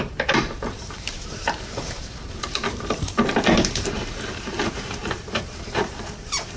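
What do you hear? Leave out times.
Ratchet on a long extension loosening a 13 mm battery hold-down bolt: irregular ratchet clicks, squeaks and metal-on-metal knocks.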